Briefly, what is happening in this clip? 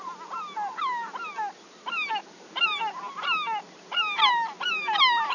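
A flock of birds calling.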